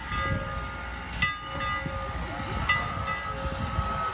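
Steam locomotive at close range with steam hissing and a low rumble, and a ringing metallic strike about every second and a half.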